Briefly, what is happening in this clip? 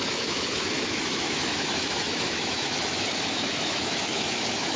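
Water pouring over a low mill dam in a wide, steady sheet and churning into the pool below.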